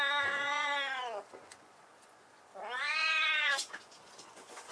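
Husky-voiced kitten meowing twice: a long drawn-out meow that rises and falls in pitch, then a shorter second meow about three seconds in, also rising and falling.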